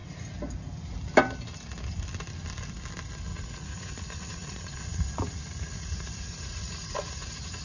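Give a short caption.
Fish sizzling in a hot pan as it is braised with eggplant.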